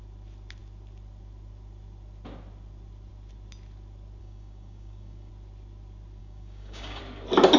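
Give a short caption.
Welding arc from a Decapower SYNMIG-200 multi-process inverter welder crackling in two bursts.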